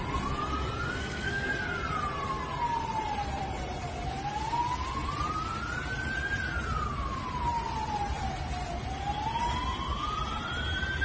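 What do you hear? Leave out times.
A siren wailing.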